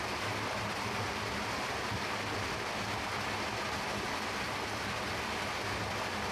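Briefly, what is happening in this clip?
Stream water running, a steady, even rushing.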